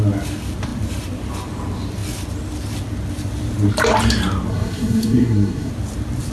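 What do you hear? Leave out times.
Karve Christopher Bradley safety razor with a vintage Gillette Super Stainless blade scraping through lathered stubble on the chin and neck, in runs of quick crackling strokes.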